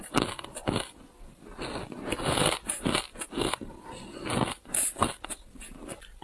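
Close-miked crunching of a mouthful of granular frozen purple ice being chewed, a run of crisp crunches about two a second.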